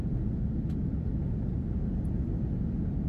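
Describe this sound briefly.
Airbus A330's Rolls-Royce Trent 700 turbofans at takeoff thrust, heard from inside the cabin: a steady, low rumble as the aircraft lifts off and climbs.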